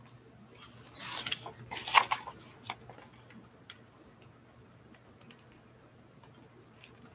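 A page of a large picture book being turned: a rustle of paper with a few clicks about one to two seconds in, then a few faint scattered ticks of handling.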